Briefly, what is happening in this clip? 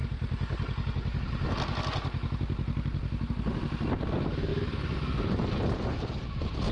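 Kawasaki Versys 650 parallel-twin engine running at low revs.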